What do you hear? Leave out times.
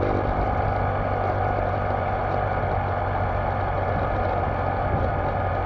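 BMW motorcycle engine running steadily at cruising speed, mixed with wind and road noise.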